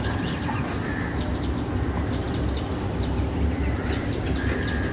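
Outdoor ambience: birds chirping, short high calls scattered throughout, with two longer held notes about a second in and near the end, over a steady low rumble.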